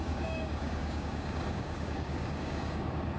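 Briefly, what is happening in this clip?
Diesel engine of a 1993 Ford CF7000 street sweeper truck running steadily at an even speed.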